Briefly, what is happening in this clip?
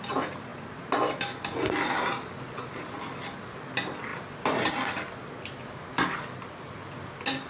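A ladle stirring thick masala in a pressure cooker, scraping and knocking against the metal pot in irregular strokes.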